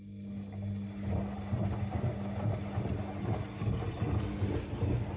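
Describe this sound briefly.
Bosch WFCX 2460 front-loading washing machine tumbling a wet blanket in its drum during the wash.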